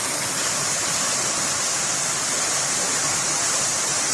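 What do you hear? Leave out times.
Steady rush of running water splashing into a shallow pool.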